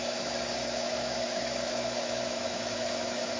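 Electric blender with a stainless-steel jar running steadily at full speed, grinding toasted rice and coarse sea salt into a dry powder.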